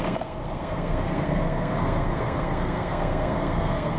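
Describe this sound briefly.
Twin Mercury outboard motors running steadily under way, a constant drone over the rush of wind and water.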